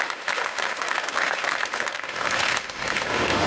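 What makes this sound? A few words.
crowd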